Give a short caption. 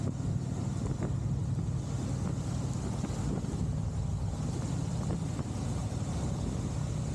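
Harley-Davidson touring motorcycle's V-twin engine running steadily at cruising speed, under a constant rush of wind and wet-road noise.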